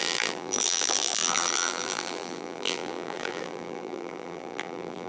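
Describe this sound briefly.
Small metal parts of a Marswell Model 1914 pump shotgun being handled and fitted by hand: scattered sharp metallic clicks and clinks.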